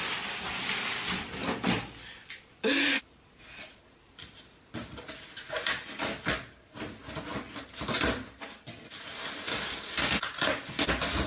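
Packaging being torn open by hand: cardboard ripping and rustling, then plastic stretch wrap crinkling as it is snipped with scissors and pulled off, with irregular clicks and snips. One brief loud noise about three seconds in.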